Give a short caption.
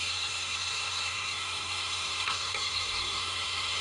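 Seagate ST51080N 1 GB SCSI hard drive spinning up: a rising whine that levels off into a steady hum.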